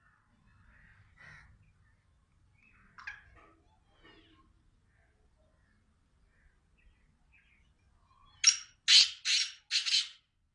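Caged black francolin calling: four loud, harsh notes in quick succession near the end, after fainter scattered notes earlier on.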